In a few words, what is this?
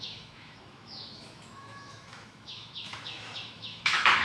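bird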